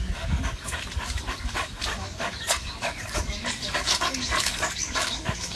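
A dog panting in quick, uneven breaths, with a low thump right at the start.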